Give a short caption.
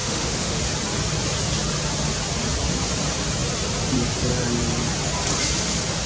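Steady, even hiss of background noise with no clear events.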